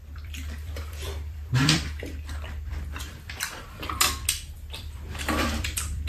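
Eating sounds: chewing and wet lip smacking of tteokbokki and sweet potato, with irregular clicks of chopsticks against the food container, over a steady low hum.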